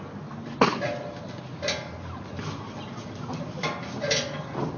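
Pit bull tugging and jerking on a springpole rope toy: four short sharp sounds, each with a brief squeak.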